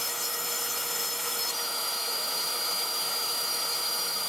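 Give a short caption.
LowRider 3 CNC router spindle running steadily while a small end mill cuts into a 6061 aluminium plate. It gives a continuous high whine over the noise of the cut.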